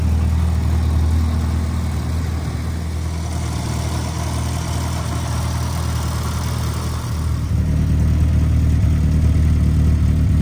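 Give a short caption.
1964 MG Midget's BMC A-series four-cylinder engine idling steadily.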